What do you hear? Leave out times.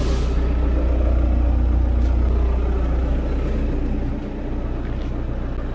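A steady low machine drone at a tyre repair shop.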